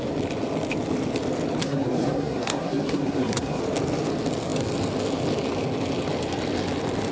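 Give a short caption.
Model railway goods wagons rolling along the track, heard from on board the train: a steady rumble of metal wheels on the rails with scattered light clicks over rail joints and pointwork.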